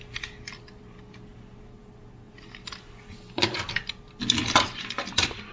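Small die-cast metal toy cars clicking and clinking against each other as they are handled in a pile, a cluster of light clicks starting about halfway through and lasting about two seconds.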